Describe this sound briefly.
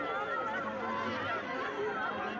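A crowd of many voices talking and calling over one another.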